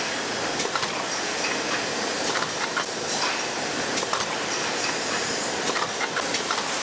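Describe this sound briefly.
Ice cream production-line machinery running: the filling and moulding machines make a steady mechanical clatter dotted with many quick metallic clicks.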